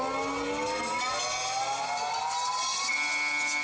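Live blues band on stage holding a long note that slides slowly upward in pitch over about three seconds, then settles on a steady high tone near the end.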